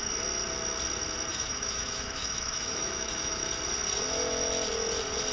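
Small brushed DC motor driven through a Jaguar motor controller under joystick control, running with a lower hum that wavers up and down as its speed changes, under a steady high-pitched whine.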